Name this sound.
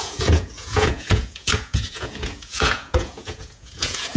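packing tape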